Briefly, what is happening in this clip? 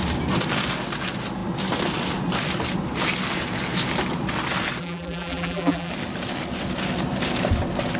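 Aluminium foil crinkling and rustling in irregular bursts as a smoked brisket is wrapped in it, over a steady low hum.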